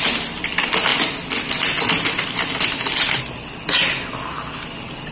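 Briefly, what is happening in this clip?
Metal spoon clicking and scraping against a small kadhai as noodles are stirred on a portable gas stove.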